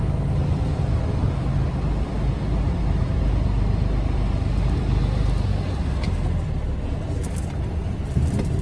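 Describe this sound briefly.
Semi-truck tractor's diesel engine running at low revs, heard from inside the cab as the truck reverses.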